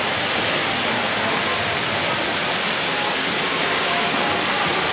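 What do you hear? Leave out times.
Fountain water jets spraying and splashing down into the pool, a steady rush of falling water.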